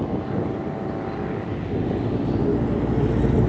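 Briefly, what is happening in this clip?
Belarus MTZ 3022 tractor's diesel engine running steadily under load while pulling a disc harrow through the soil.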